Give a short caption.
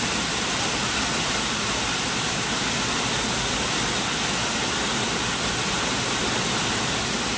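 Steady in-flight cabin noise inside a McDonnell Douglas MD-80: rushing airflow and the rear-mounted Pratt & Whitney JT8D turbofans, an even rushing sound with a few faint steady tones in it.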